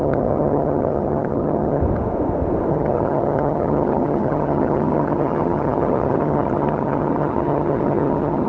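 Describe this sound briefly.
Steady rush of moving water, sea surge churning against rock with a waterfall splashing.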